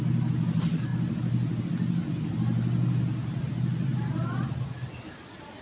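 A low, steady engine rumble, like a motor vehicle running, fading out about four and a half seconds in.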